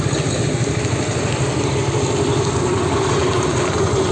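An engine running steadily at idle: a low drone with a fast, even pulse.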